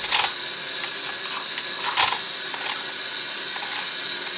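Light clinks and clatter of kitchen utensils and cookware, two more distinct ones about half a second and two seconds in, over a steady background hum.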